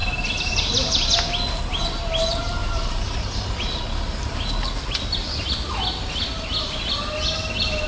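Several birds calling in the background: series of short, high, repeated chirps and a fast trill near the start and again near the end, with fainter, lower whistled notes among them, over a steady low rumble.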